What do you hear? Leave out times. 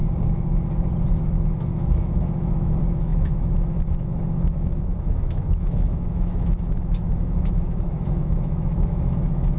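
1974 Oldsmobile Omega's engine running steadily under way on a time-trial run, heard from inside the cabin with road and wind noise and occasional sharp rattles of the interior.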